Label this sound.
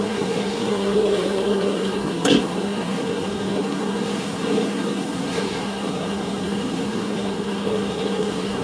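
electric motor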